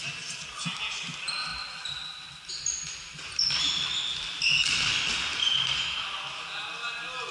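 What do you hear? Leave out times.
A futsal ball being kicked and thudding on the hard court, echoing in a large sports hall. Sneakers squeak on the floor and players shout.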